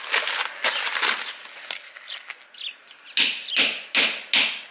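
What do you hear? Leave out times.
Hammer striking a chisel into a rendered masonry wall, chipping out a hole for a vent pipe.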